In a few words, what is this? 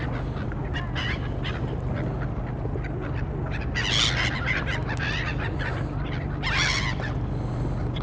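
waterbirds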